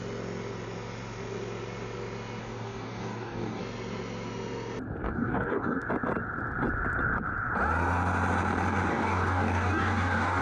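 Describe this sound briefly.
Hydraulic core drill boring through a concrete block seawall.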